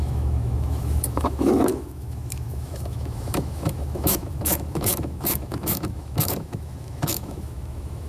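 Hand ratchet with a 10 mm socket running a nut down onto a battery terminal stud: a run of sharp, irregular ratcheting clicks. There is a louder rattle about one and a half seconds in.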